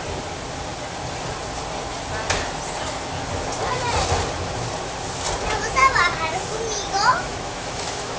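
TTC subway car running through the tunnel, a steady rumble and rattle throughout, with a young child's voice chattering briefly in the middle.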